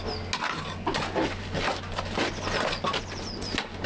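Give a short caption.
A metal spade chopping and scraping into stony soil.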